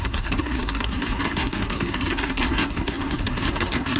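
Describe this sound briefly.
Small motor and spinning turbine wheel of a tabletop pumped-storage hydro model running steadily, with a fast, irregular clatter of clicks.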